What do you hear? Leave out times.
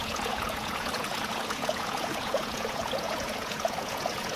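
A small stream running steadily, a continuous rush of water with many small trickling ticks in it.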